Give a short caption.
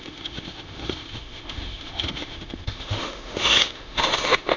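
Hand hoe and mattock chopping into stony dirt to dig a trench by hand.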